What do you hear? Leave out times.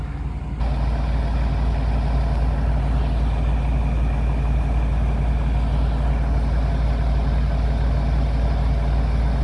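Diesel engines of parked fire trucks idling.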